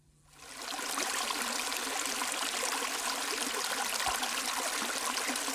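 Small shallow stream running and splashing over stones: a steady, busy rush of water that comes in within the first second.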